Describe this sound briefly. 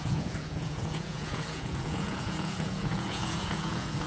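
Small gasoline engine of lawn-care equipment running steadily under load.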